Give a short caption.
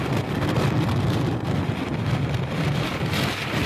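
Steady wind rush buffeting the microphone of a camera moving along a road, with a low rumble of vehicle and road noise underneath.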